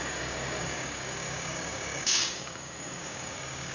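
Small air-conditioner compressor force-run by a Panasonic inverter outdoor-unit board, running with a low steady hum. One sharp click a little past the middle.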